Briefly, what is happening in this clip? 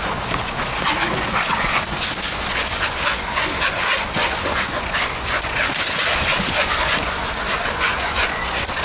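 An Irish terrier and a Labrador puppy playing on paving slabs: a busy run of quick scuffling clicks from claws and paws.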